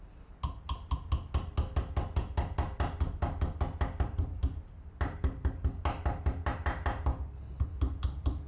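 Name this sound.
hammer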